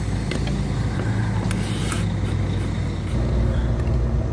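A truck's engine running steadily while driving, with a few light clicks in the first couple of seconds; the engine note shifts lower about three seconds in.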